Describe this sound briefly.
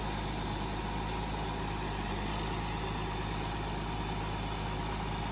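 A John Deere farm tractor's diesel engine running steadily.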